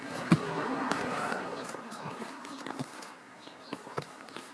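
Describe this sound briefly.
Handling noise on a camera's built-in microphones as a piece of kitchen sponge is pressed and rubbed over the mic holes.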